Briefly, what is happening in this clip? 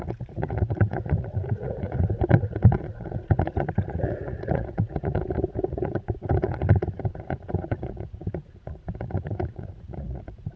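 Muffled underwater sound picked up by a GoPro in its waterproof housing: a low rumble of moving water with dense, irregular clicking and crackling.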